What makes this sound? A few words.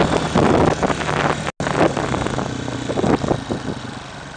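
dirt bike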